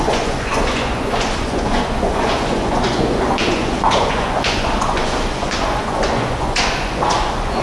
minsk, october square, perechod II - minsk, october square, perechod
Minsk, Belarus, 20 August 2009, 20:40